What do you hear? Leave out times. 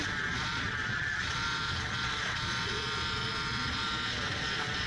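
Podiatry electric nail drill running continuously, a buzzing whine that wavers in pitch as its burr grinds down extremely thick fungal toenails.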